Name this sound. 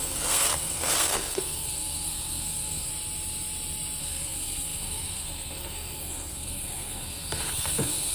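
TIG welding arc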